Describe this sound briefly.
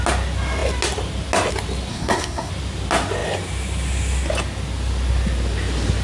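Sharp knocks against a nonstick kadhai, about seven spread irregularly, as green peas are scraped in from a plate and stirred with a wooden spatula, over a faint low hum.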